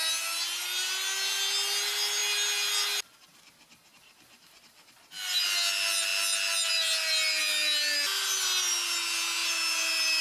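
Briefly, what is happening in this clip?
Handheld rotary tool spinning a small buffing wheel against the metal body of a food mincer to polish it: a steady motor whine that wavers in pitch.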